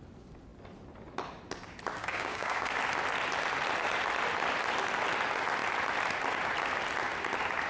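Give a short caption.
Audience applauding: a few scattered claps.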